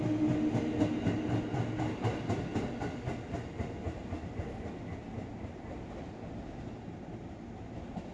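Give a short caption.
JR East 211 series electric train pulling out and accelerating past.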